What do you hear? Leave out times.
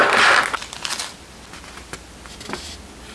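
Model-train packaging being handled.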